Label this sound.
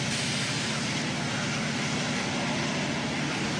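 freight train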